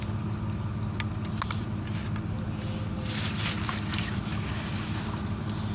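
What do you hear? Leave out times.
A tin bucket is dipped into pond water.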